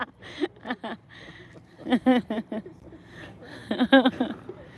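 Indistinct speech in short phrases, over a low steady background hum.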